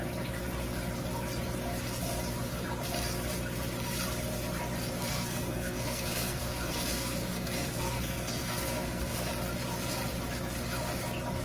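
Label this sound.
faucet water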